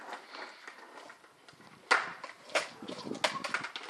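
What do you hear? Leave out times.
Skateboards rolling on asphalt, with many irregular sharp clacks as decks and wheels hit the pavement.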